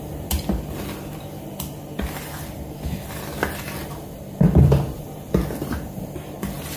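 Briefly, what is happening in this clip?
Ladle stirring thick fermented dosa batter in a plastic bowl.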